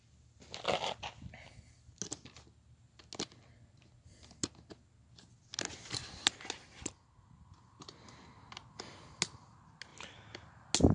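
Phone being handled and repositioned close to its microphone: scattered clicks, scrapes and rustles, with a loud knock near the end.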